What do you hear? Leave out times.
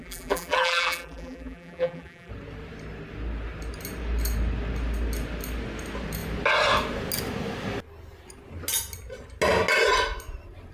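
A serving spoon scraping and clanking against metal cooking pots as cooked rice is scooped and spread out in a layer.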